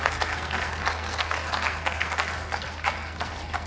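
Audience applause, thinning out and fading over the few seconds, over a steady low hum.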